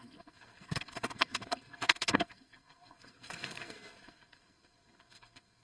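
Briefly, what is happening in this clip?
Metal spoon scraping seeds and stringy pulp out of a halved Hokkaido pumpkin.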